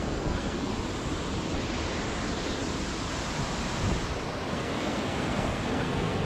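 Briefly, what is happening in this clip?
Mountain stream cascading over rocks and a waterfall: a steady, loud rush of water.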